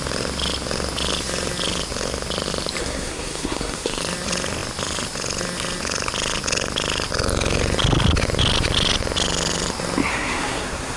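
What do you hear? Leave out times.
Siamese cat purring close up, the purr swelling and easing in an even breathing rhythm.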